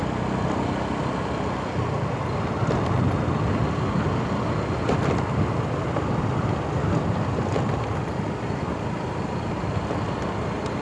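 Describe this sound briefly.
Motorcycle engine running steadily while riding, with road and wind noise, and a few brief clicks.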